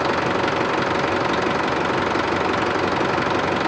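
Isuzu four-cylinder turbo-diesel engine idling steadily with the radiator cap off, running to circulate new coolant and purge air from the cooling system.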